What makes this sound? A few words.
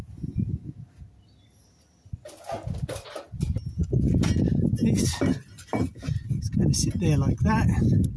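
roof sheet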